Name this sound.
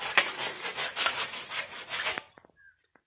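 hand saw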